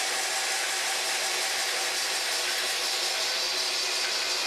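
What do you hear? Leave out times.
Bandsaw blade ripping lengthwise through a round, bark-covered log, making a steady cutting noise with a faint whine.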